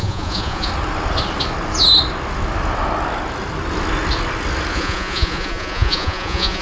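Low wind and road rumble from riding a bicycle, with birds chirping: short high chirps throughout and one downward-sweeping call about one and a half seconds in.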